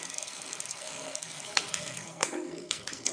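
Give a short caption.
Bicycle drivetrain running on a 12-speed setup: a KMC 12-speed chain turning over a ZTTO cassette and a Shimano SLX rear derailleur's pulleys as it is shifted across the cogs.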